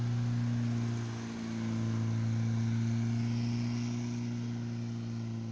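Lada VAZ 2101 with a swapped-in Niva 1.7 four-cylinder engine, held at steady high revs while its rear wheels spin on wet grass in a drift. The revs dip briefly about one and a half seconds in, then come back up. The welded rear differential makes both rear wheels spin together.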